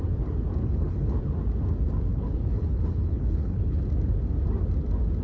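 Steady low roar of airflow and engines heard inside the cabin of an Airbus A319-100 from a seat over the wing, during the descent toward landing. The aircraft has IAE V2500 turbofans.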